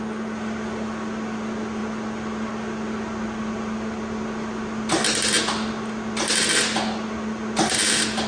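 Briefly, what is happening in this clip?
Wire-feed welder (a small Hobart 130XL) stitch-welding thin sheet-metal patch panel.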